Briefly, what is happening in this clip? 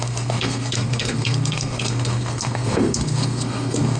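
Scattered light clicks and ticks of a screw and small metal parts being fitted by hand at a burner's wiring box, over a steady low hum.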